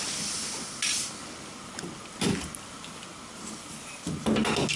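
Knocks and clatter from a steamer trunk being handled: a few separate knocks, the loudest about two and a half seconds in, then a quick run of clicks and knocks near the end.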